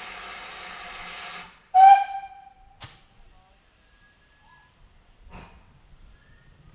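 GWR Manor class steam locomotive's whistle blowing a long, steady blast with a hiss of steam, cutting off about one and a half seconds in. Just after, a much louder short tone at a similar pitch sounds once and quickly fades, followed by a single click.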